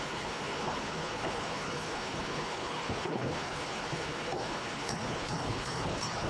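A hammer strikes a steel punch held against the pressed-in petcock fitting of a plastic ATV fuel tank, driving the fitting out. A few light taps are followed, past the halfway point, by four sharp ringing blows about 0.4 s apart, over a steady background hum.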